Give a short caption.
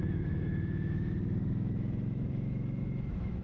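Motorcycle engine running at a steady speed, gradually fading out.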